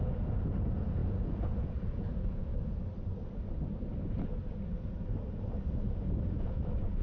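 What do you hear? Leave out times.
Bicycle riding along a paved path.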